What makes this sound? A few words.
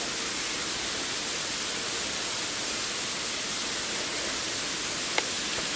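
stream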